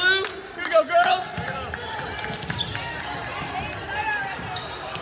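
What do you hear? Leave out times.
Volleyball hits and bounces on a hardwood gym floor amid the voices of players and spectators, echoing in a large gym.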